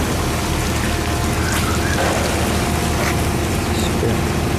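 Fishing trawler's diesel engine running steadily at low speed as the boat comes alongside the quay, a constant low hum with water moving around the hull.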